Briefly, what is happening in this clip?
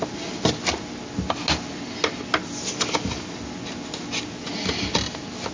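Scattered light clicks and knocks of a chainsaw's plastic handle housing being worked by hand into place on the saw, mostly quiet between them.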